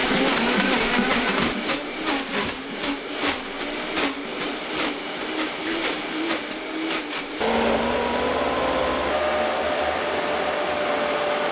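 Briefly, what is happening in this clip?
Vitamix 5200 blender running at speed, its 1500-watt motor churning a thick smoothie of frozen fruit while the tamper presses it down into the blades.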